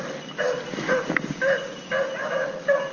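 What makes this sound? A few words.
beagle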